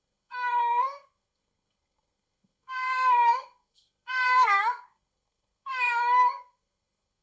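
Calico kitten meowing: five short, high meows with silent gaps between them. The one near the middle dips and rises in pitch.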